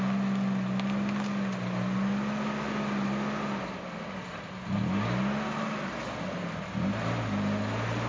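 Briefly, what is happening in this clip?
An off-road 4x4's V6 engine running at a steady idle.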